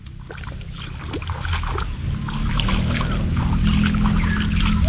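Riverside ambience fading in after a moment of silence: flowing river water with scattered high chirps and ticks.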